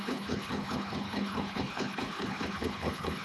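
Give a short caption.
Homemade flywheel-and-crank linkage machine driven by a small electric motor, running steadily: a constant motor hum under a fast, even, rhythmic knocking from the swinging linkage arms and crank on each cycle.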